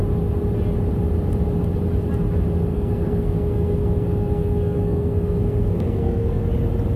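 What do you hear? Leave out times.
Jet airliner cabin noise from a window seat over the wing: a steady rush from the turbofan engines and airflow.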